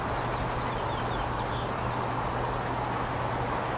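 Steady outdoor ambience: an even background noise with a constant low hum, and a few faint, short high chirps in the first half.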